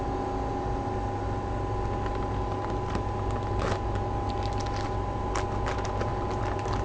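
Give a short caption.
Plastic mushroom grow bag crinkling, with scattered small clicks, as gloved hands handle and open it. Under it runs a steady hum with a high whine.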